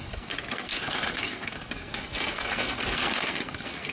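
A plastic shopping cart dragged on a rope over dry dirt, its wheels and frame rattling and clattering in a run of quick clinks, loudest about three seconds in.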